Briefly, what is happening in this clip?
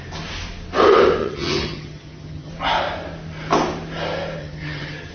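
A man breathing hard in a series of heavy, gasping breaths, catching his breath after exertion.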